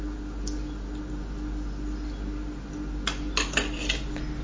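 A quick clatter of small plastic clicks about three seconds in, over a faint steady hum: the humidity sensor probe and its cable being handled and set down on a table.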